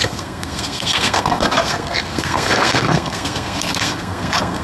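Paper sheets and ring-bound booklets being handled and shuffled on a tabletop: irregular rustling and crinkling, busiest between about one and two seconds in, with a few more rustles near the end.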